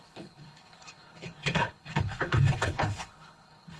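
Knocks and clatter from a gauge panel being handled and pushed into the dash opening of a side-by-side, with a few light clicks and then a dense run of knocks from about one and a half seconds in, the loudest a dull thump near the middle.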